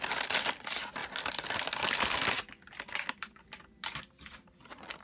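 Plastic toy bag crinkling and rustling as it is pulled open. About halfway through this gives way to quieter, scattered light clicks and taps of the plastic blister pack inside being handled.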